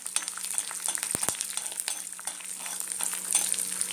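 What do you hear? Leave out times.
Peanuts and curry leaves frying in hot oil in a kadai: a steady sizzle full of crackling pops, with stirring in the pan, over a low steady hum.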